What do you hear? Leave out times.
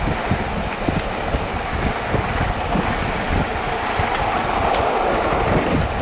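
Wind rushing over the camera microphone together with the mountain bike's tyres and frame rattling over rough concrete as it rolls downhill.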